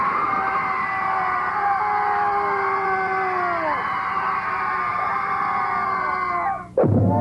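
Several people screaming in horror together in one long, held scream of about seven seconds, with some voices sliding down in pitch, before it cuts off suddenly.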